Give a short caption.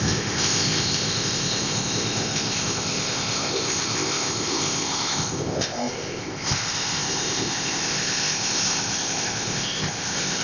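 GWR 'Dukedog' 4-4-0 steam locomotive No. 9017 'Earl of Berkeley' rolling slowly past at close range, tender first, with rail and running-gear noise under a loud, steady hiss.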